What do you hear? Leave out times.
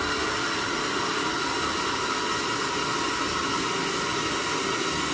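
Green coffee beans pouring from the hopper into the preheated rotating drum of a drum coffee roaster: charging the roaster.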